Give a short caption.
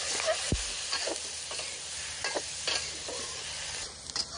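Green peppers and meat stir-frying in a wok on a portable gas stove.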